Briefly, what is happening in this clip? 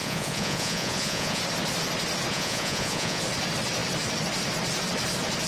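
Steam locomotive running along the line, steam hissing steadily from low beside its running gear over the rapid clatter of its wheels on the rails.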